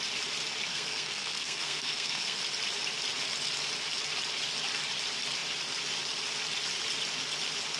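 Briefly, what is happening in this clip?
Steady sizzling of chicken and vegetables stir-frying in sauce in a pan, nearly cooked.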